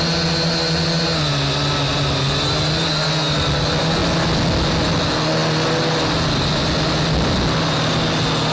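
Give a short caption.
Global Drone X183 quadcopter's motors and propellers whining steadily, heard from its onboard camera.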